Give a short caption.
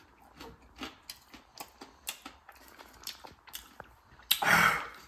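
A person chewing a mouthful of Reaper-spiced fried chicken tender with small wet, clicking mouth sounds.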